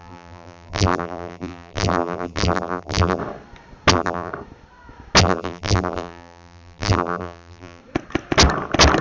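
Paintball marker firing single shots, about a dozen at uneven intervals, several quicker shots near the end, each a sharp crack with a short tail.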